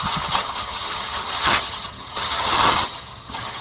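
Tissue-paper wrapping rustling and crinkling as hands pull it out of a cardboard box, with a couple of louder crinkles about halfway through and near the end.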